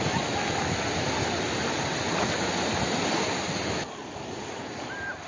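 Sea surf washing on a rocky shore, a steady rush of water; about four seconds in it drops suddenly to a quieter, duller rush.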